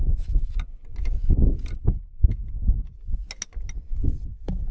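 Hand tools working on metal bolts on a tractor engine: irregular metallic clicks and clinks over a steady low rumble, with a few sharper clinks about three and a half seconds in.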